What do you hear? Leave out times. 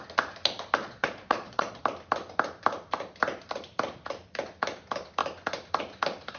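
Applause after a guitar performance.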